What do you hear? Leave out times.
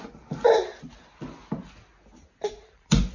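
A large kitchen knife chopping raw chicken on a wooden cutting board: several sharp, irregularly spaced chops with lighter taps between.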